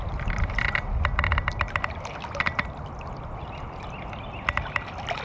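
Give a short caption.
River water sloshing and gurgling right at the microphone around a wading angler, with wind rumble.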